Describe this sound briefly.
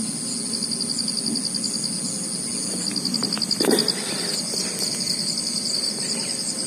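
A steady, high-pitched, pulsing insect chorus.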